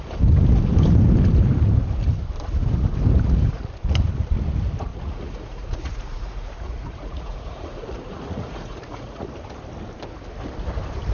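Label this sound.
wind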